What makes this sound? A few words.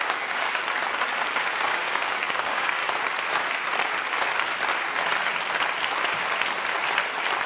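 applause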